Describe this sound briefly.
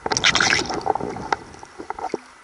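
Muffled water sloshing and splashing heard through an underwater action camera's housing as a snorkeler swims.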